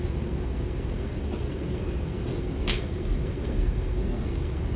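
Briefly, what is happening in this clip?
Steady low machinery hum of a workshop.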